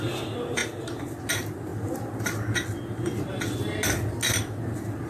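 Scattered light clicks and taps of bowls and tray knocking together as hands knead a soft dough in a bowl, irregular, with a few sharper knocks, over a low steady hum.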